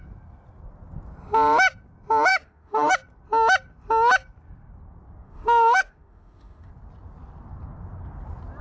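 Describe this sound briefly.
Canada goose honks, loud and short.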